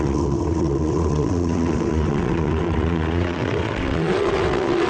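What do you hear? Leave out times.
Car engine running through traffic, its pitch rising and falling as it revs and changes gear. It is heard from a GoPro mounted on the car's front.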